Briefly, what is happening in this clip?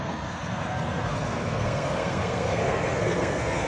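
Jet aircraft flying low overhead: a steady engine rush that grows gradually louder as the aircraft come nearer.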